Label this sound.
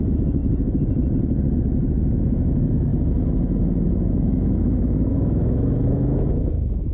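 motorcycle engine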